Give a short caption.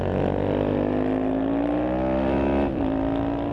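Honda Grom's 125 cc single-cylinder four-stroke engine, heard from a camera on the bike, revving up and down around a track. Its pitch climbs under throttle, drops suddenly at gear changes (a few times), and falls away as it slows for the bends.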